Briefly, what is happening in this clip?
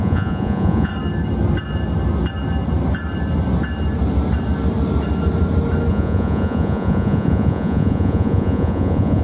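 Amtrak GE Genesis diesel locomotives rumbling past close by, with a bell dinging at an even pace.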